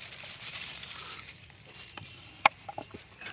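Dry rice grains pattering out of a plastic jar onto a steel plate, with two sharp clicks and a few small ticks near the end as the jar and plate are handled.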